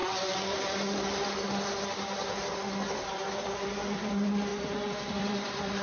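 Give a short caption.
Waterman standard-gauge Burlington Zephyr model train running on its track, giving a steady electric buzz with running noise.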